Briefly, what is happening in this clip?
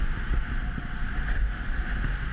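Skis or a snowboard hissing and scraping over packed snow on a downhill run, with irregular clicks and knocks from bumps. Heavy wind buffeting on the helmet-camera microphone adds a low rumble.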